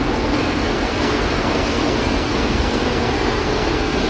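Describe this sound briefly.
Steady, loud mechanical rushing hum of an aquarium hall's building machinery, such as ventilation and water-circulation plant.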